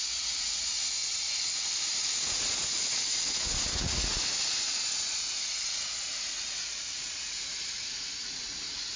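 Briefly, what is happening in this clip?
Steady loud hiss of steam escaping low at the cylinders of steam locomotive 012 066-7, an oil-fired three-cylinder DB class 01.10 express engine.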